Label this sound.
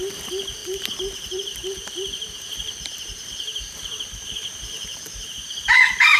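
junglefowl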